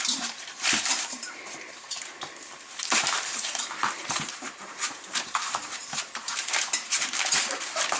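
Young Weimaraner puppies scuffling and playing: scattered scratches and clicks of paws on newspaper and bedding, and a steel feeding bowl knocked about, with small puppy whimpers.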